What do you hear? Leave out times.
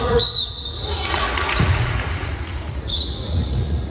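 Live sound of a basketball game in a gym: the ball bouncing, and players and spectators calling out and shouting.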